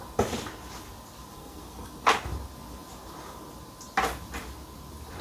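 Four light knocks, spaced a second or two apart, as fresh pasta sheets are laid into a metal baking tin and hands bump against it.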